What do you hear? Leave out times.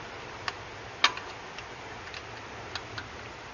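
A wrench working a 10 mm alternator bolt: about a dozen light, irregularly spaced metal clicks and ticks.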